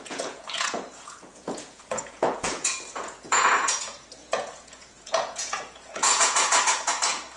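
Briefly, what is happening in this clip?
Dog eating dry food from a stainless-steel bowl: irregular crunching and chewing, with the food clicking and rattling against the metal bowl.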